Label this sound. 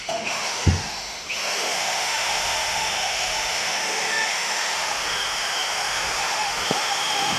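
power tool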